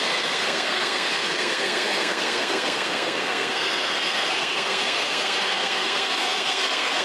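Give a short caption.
Freight train cars rolling past: the steady rumble and clatter of steel wheels on rail, with a faint, wavering high wheel squeal running under it.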